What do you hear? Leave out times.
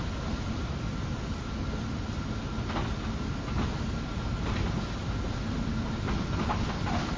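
City bus driving along a street, heard from inside near the front.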